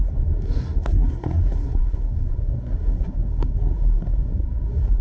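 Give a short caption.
Steady low rumble of a taxi on the road, engine and tyre noise heard from inside the car's cabin.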